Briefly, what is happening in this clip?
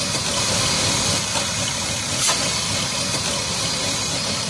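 Car engine idling roughly with its speed fluctuating, the oil filler cap off and air being sucked into the open filler neck: excessive crankcase vacuum, which the technician traces to the PCV (crankcase ventilation) system.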